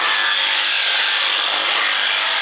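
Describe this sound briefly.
Jigsaw cutting through a clear corrugated plastic greenhouse panel.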